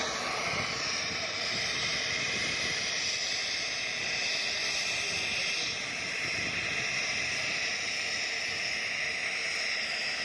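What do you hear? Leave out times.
Helicopter turbine engines and rotor running steadily on the ground, a continuous whine over a broad rushing noise.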